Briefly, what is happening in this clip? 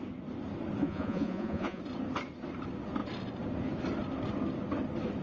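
Caboose rolling along jointed track, with a steady wheel rumble and wheels clicking over the rail joints.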